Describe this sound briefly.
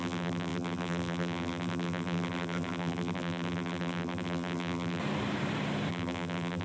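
Intercity coach's diesel engine idling with a steady low hum.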